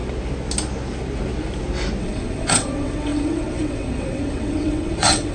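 A few separate keystrokes on a modded FL eSports Q75 mechanical keyboard with lubed Akko CS Ocean Blue switches and foam and tape mods: short, sharp clacks about a half and two and a half seconds in, then a louder pair near the end.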